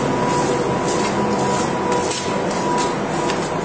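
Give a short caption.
Steady mechanical hum with a thin constant whine, overlaid by irregular rustles and taps from footsteps and clothing brushing against a body-worn camera as its wearer walks.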